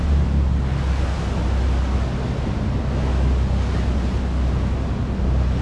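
Sightseeing boat under way: its engine hums steadily and low, under wind buffeting the microphone and the rush of water along the hull.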